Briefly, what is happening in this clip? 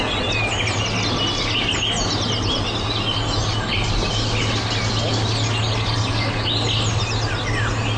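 Small birds chirping and twittering in many short, quick calls throughout, over a steady low hum.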